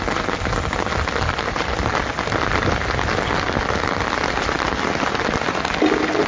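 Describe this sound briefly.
Steady rain falling.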